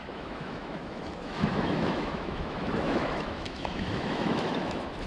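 Small waves breaking and washing up a sandy beach, growing louder about one and a half seconds in, with some wind on the microphone.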